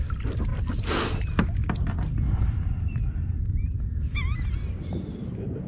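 Seabirds calling overhead in short, rising-and-falling cries, many of them from about three seconds in, over a steady low rumble. About a second in there is a splash as the hooked redfish thrashes at the surface beside the kayak.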